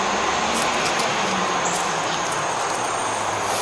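Distant garbage truck engine running steadily as a faint low hum, under a steady high drone of insects.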